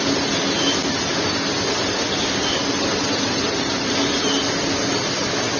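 Steady machinery hiss with a constant low hum underneath.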